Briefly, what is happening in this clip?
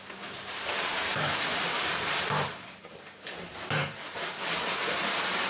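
Household sounds: a run of sharp knocks and clatters, about nine in all.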